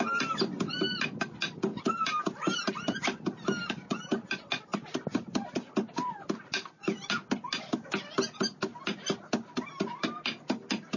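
Wooden pestle pounding weeds in a stone mortar: a steady run of knocks, about four a second. Short high chirping calls of an animal come and go over the pounding.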